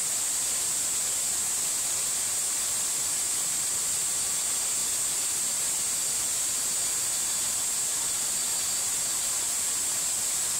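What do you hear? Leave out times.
High-powered corded drill running steadily at speed, spinning an engine valve while a razor blade scrapes the carbon off it: a loud, even hiss with no pauses.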